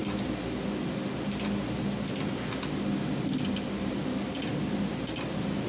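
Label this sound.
computer mouse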